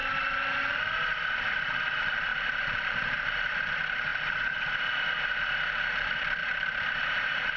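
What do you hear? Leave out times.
Arrma Kraton V3 RC truck's brushless motor and drivetrain, heard from on board, whining loudly under 6S power.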